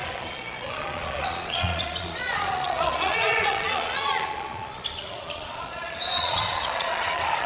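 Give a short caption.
Basketball game sound in a gym: a ball bouncing on the hardwood court with scattered knocks, under players' and spectators' voices calling out and chattering.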